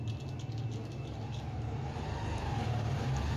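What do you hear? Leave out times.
A low, steady mechanical hum, like a motor or engine running.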